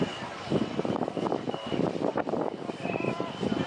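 Indistinct voices and shouts of a crowd, short overlapping calls starting about a second in and running on in uneven spurts.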